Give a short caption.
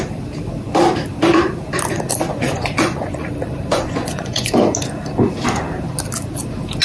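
A toddler chewing spaghetti with meat sauce, with scattered short sharp sounds of a fork knocking against the bowl.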